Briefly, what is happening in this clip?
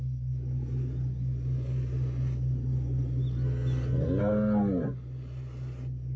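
Hand milking: milk squirting in regular strokes into a metal pot of froth, over a steady low hum.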